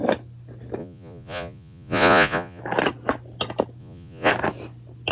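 Plastic dominoes being set one after another into the slots of a plastic domino-building template on a wooden board: a string of light clicks and clacks, the loudest cluster about one and a half seconds in.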